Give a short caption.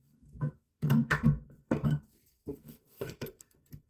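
Irregular metallic clicks and clinks of a wrench working the nut of a braided stainless-steel supply hose at a toilet tank fitting, as the connection is tightened by hand.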